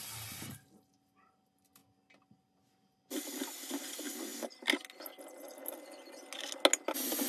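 Kitchen tap running into a stainless steel sink while mint leaves are rinsed in a plastic bowl. The water sound cuts out for about two seconds, then comes back with a few sharp knocks as the bowl is handled in the sink.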